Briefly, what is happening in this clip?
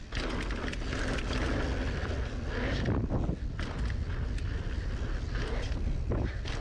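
Mountain bike riding down a dirt trail: tyres rolling and skidding over dirt with the bike rattling and knocking over bumps, under a steady low rumble.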